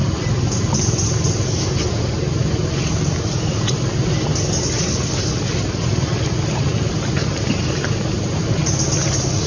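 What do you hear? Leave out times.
Steady low rumbling background noise with a faint hiss higher up, like distant traffic or wind.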